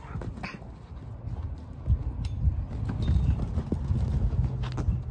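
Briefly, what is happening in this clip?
A horse's hooves on arena sand: scattered irregular thuds as it moves and trots about, over a steady low rumble.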